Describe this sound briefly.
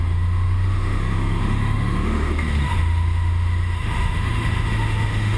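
Motorcycle engine running under way, heard from on board the bike with wind rush.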